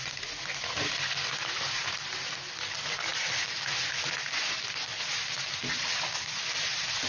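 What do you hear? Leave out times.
Egg, shallots and vegetables stir-frying in hot oil in a non-stick wok, a steady sizzle with frequent small scrapes and taps as a silicone spatula stirs and turns the food.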